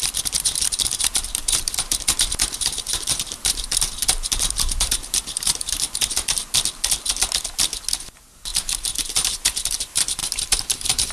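Fast, continuous typing on a laptop keyboard, with a short pause about two-thirds of the way through. Near the end a low, steady hum rises underneath.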